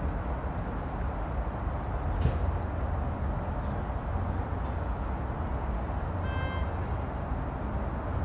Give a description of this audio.
territory of Lithuania cinema studio. decoration castle was built for some movie. now it's like some half abandoned territory, warehouse.